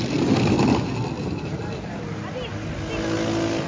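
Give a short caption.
High, gliding children's voices and squeals.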